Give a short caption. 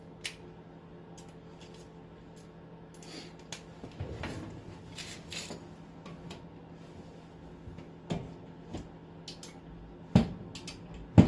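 Sockets and hand tools clinking and clanking as they are handled and fitted at a car's wheel hub: irregular sharp metal knocks.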